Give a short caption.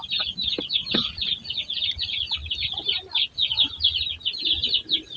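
Chickens in the background: a continuous high, rapid peeping chatter.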